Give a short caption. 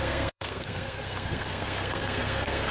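Motorcycle engine running at low, steady revs with wind and road noise as the bike rolls over a potholed road, with a few light knocks.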